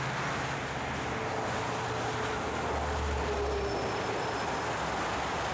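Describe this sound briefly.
Steady multi-lane freeway traffic: the continuous rush of tyres and engines from many cars passing below.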